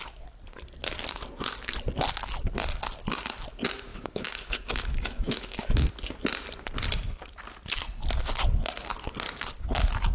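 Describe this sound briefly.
Close-miked chewing of uncooked raw rice.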